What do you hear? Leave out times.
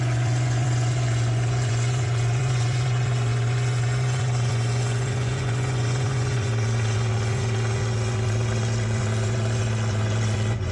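Farm tractor engine running hard under full load as it drags a weight-transfer pulling sled. It holds a steady, loud note.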